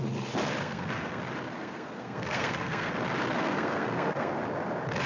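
Mortar firing and its shells exploding: a sudden bang just after the start, another about half a second later, then a continuing rumble of blasts with a further burst about two seconds in.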